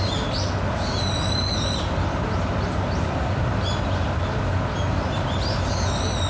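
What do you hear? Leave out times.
A bird calling.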